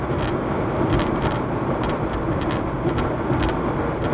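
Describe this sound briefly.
Steady road and driving noise of a moving car heard from inside the cabin, with many faint clicks running through it.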